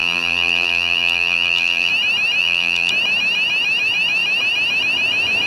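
Level-crossing warning alarm sounding: a loud, high yelping tone made of short rising sweeps repeated rapidly, warning road traffic of an approaching train. A passing car's engine fades out about one and a half seconds in.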